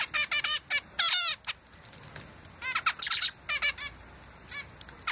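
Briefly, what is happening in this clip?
Male zebra finch singing: three bouts of quick repeated notes, with short pauses between.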